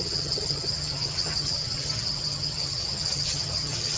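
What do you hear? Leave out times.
Steady, high-pitched chirring of an insect chorus, unbroken throughout, with a fainter, higher tone above it.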